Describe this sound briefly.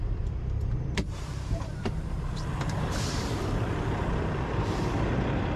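Semi truck's diesel engine idling steadily.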